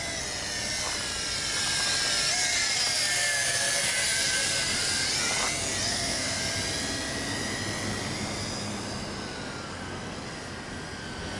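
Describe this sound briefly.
Tarantula X6 hexacopter drone's motors and propellers whining as it flies, the pitch sliding down and up with throttle.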